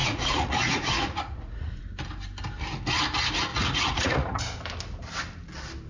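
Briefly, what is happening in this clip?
A cordless drill runs steadily as a small bit drills a pilot hole into a steel bolt head.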